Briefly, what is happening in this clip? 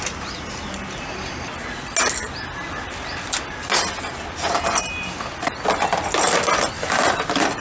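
A few sharp clicks and clinks as a plastic box is dug out of dry earth and handled.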